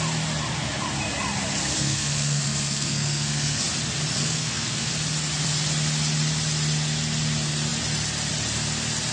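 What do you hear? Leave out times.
Farmall Super C's four-cylinder gasoline engine running hard at a steady speed while pulling the weight sled.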